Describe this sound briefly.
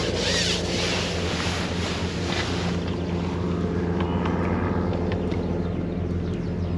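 A steady low mechanical hum, like a distant engine.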